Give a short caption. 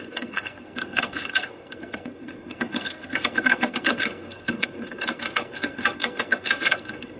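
Djungarian hamster gnawing at the edge of its hideout.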